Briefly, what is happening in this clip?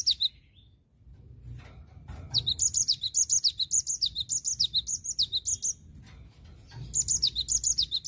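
Cinereous tit (gelatik batu) singing.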